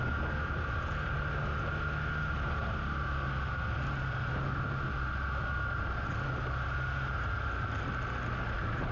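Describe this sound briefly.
BMW R1200GS Adventure's boxer twin engine running steadily at low road speed, with a steady high hum over the low engine note.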